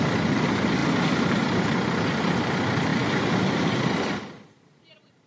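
Street traffic noise led by a city bus's engine running close by: a steady, loud rumble and hiss that cuts off about four and a half seconds in.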